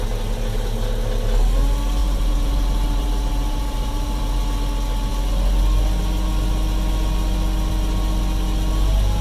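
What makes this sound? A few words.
diesel engine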